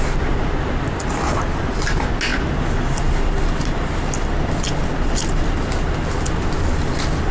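Packing tape on a cardboard shipping box being slit with a small blade, with a cluster of sharp scraping, crackling strokes about one and a half seconds in, then the cardboard flaps pulled open and the box handled, with scattered light knocks and rustles. A steady low hum runs underneath.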